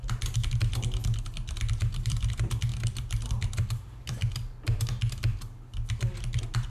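Typing on a computer keyboard: rapid runs of keystrokes in bursts, broken by a couple of short pauses.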